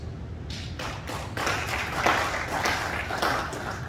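Audience applauding, starting about a second in, building up and dying away near the end.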